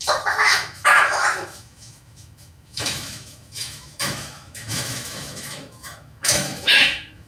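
African grey parrot calling in several separate bursts of squawks and vocalisations. The loudest calls come about a second in and again about six and a half seconds in.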